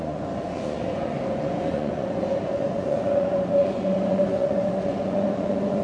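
London Underground battery locomotives approaching through the tube tunnel: a rumble with a steady whine, both growing slowly louder, the whine rising slightly in pitch, and a lower tone joining about four seconds in.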